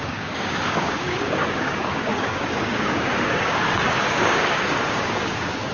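Gentle surf washing onto a beach: a steady, even wash of noise, with one small tick about three and a half seconds in.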